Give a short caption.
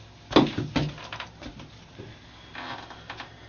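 A person moving about and getting up in a small room: scattered knocks, clicks and rustles.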